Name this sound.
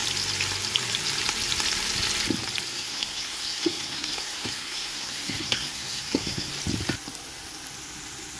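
frying onions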